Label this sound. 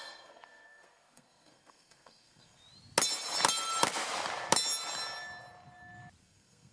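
steel target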